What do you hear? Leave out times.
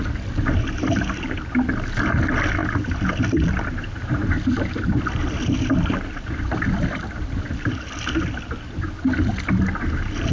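Kayak paddle strokes: the blades dipping and splashing stroke after stroke, with water slapping at the hull of a Wilderness Systems Ride 135 fishing kayak and a little wind.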